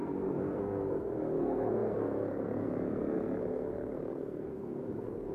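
500 cc Formula 3 racing cars with single-cylinder engines running at high revs as they pass on the circuit, a loud, steady engine note whose pitch wavers slightly.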